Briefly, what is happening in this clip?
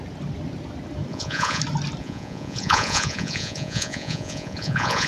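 Shallow river water lapping steadily at the shore, with short intermittent splashes as Canada geese dabble their bills in the water.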